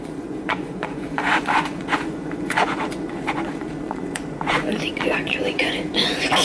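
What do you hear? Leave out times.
Preparing a whole pomegranate on a plastic cutting board: scattered knocks, clicks and scrapes of a knife, the fruit and hands against the board.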